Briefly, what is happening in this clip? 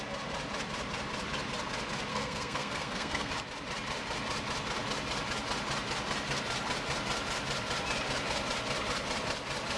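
Steam traction engine running as it approaches and passes, with a fast, even beat throughout, slightly louder as it comes nearer.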